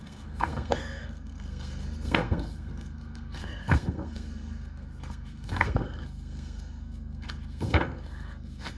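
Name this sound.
book pages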